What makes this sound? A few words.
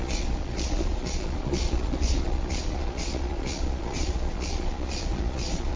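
grease gun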